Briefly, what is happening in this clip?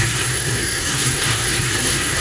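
A kitchen tap runs into a stainless steel sink, pouring over lettuce leaves in a salad spinner basket as they are rinsed by hand.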